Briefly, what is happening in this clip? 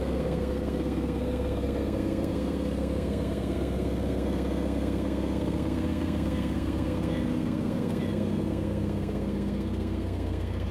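Maytag Bravos XL top-load washing machine spinning its drum at top speed, about 1,000 rpm, with a steady whir.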